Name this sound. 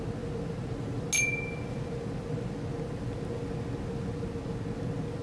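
glassware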